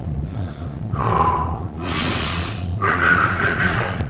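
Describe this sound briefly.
A man breathing hard through the mouth, a string of heavy breaths in and out: catching his breath after an intense bodyweight exercise set.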